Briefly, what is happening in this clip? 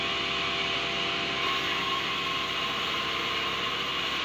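Sawmill band saw running steadily and ripping lengthwise through a rubber-wood log. The blade's continuous hiss through the wood sits over the steady hum of the machine.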